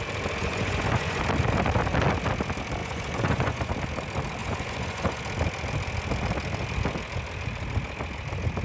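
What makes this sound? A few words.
tractor engine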